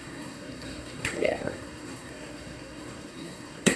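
A fork stirring sauced noodles in a ceramic bowl, a quiet, soft stirring sound, then one sharp clink of the fork against the bowl near the end.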